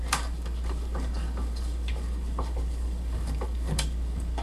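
Scattered light clicks and taps of a screwdriver and gloved hands handling the plastic housing of a Bose Wave CD radio at its speaker. The sharpest clicks come about a third of a second in and again about four seconds in, over a steady low hum.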